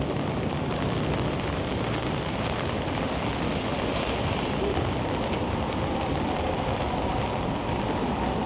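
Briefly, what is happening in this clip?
Steady rain falling on a city street: an even hiss, with a few faint ticks from drops.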